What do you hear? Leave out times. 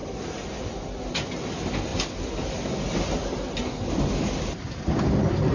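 Severe storm wind and rain lashing a sailboat, with heavy wind buffeting on the microphone.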